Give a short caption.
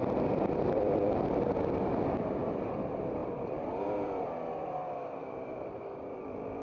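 Trail motorcycle engine heard from the rider's helmet camera.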